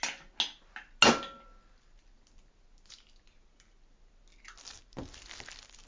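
An egg tapped a couple of times and then cracked sharply against a metal worktop, the last knock ringing briefly. Later, a steady crackly squishing as hands work riced potato and raw egg into dough.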